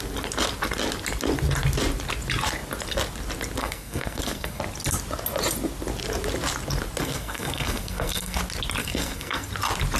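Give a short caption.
Close-miked eating: crunchy bites and wet chewing of food, with many small clicks and crackles throughout.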